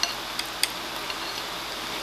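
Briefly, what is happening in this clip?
Wooden chopsticks clicking and scraping against a ceramic rice bowl.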